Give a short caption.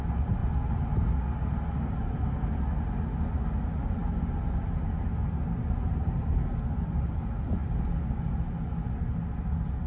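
A car driving on a wet road in the rain.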